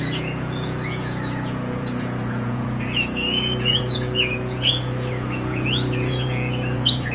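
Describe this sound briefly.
Oriental magpie-robin of the black form (kacer hitam) singing in its cage.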